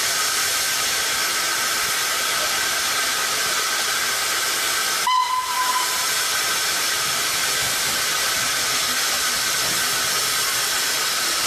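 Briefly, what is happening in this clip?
Steam locomotive hissing steadily with steam.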